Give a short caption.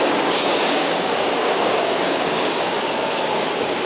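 Market-Frankford Line M-4 subway train running at low speed, a steady moderate rumble.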